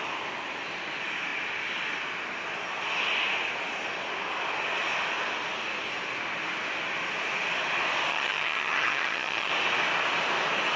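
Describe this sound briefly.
Rolls-Royce Trent 700 turbofans of an Airbus A330-300 at taxi power.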